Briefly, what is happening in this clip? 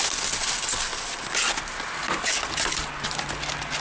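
Handling of a cardboard trading-card box and its foil packs: scattered taps, clicks and rustles.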